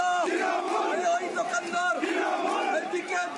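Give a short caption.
Crowd of protest marchers shouting slogans, many voices together, loud and continuous.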